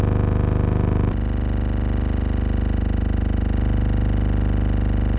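A steady, even engine drone with a fine regular pulse, shifting slightly in tone about one and a half seconds in.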